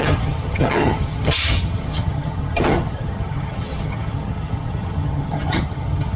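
Steady low hum of an ICM electric train running, heard inside the driver's cab, with a series of sharp clicks and knocks, the loudest about a second in.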